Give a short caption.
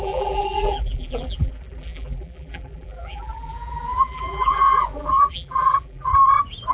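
Chickens clucking and crowing: a series of repeated calls, some long and drawn out.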